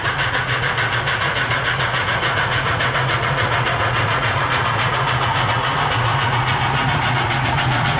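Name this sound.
steam locomotive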